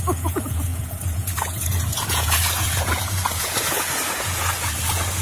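A short voiced exclamation at the start, then crabs roasting on a stick grill over a wood fire, crackling and sizzling with scattered small pops over a steady low hum.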